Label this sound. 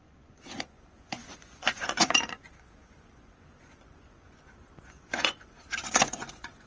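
plastic parts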